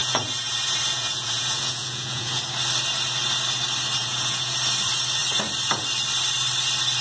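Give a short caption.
Capstan lathe running and machining a brass part for a gas welding torch, with a steady hum and hiss from the spindle and cut.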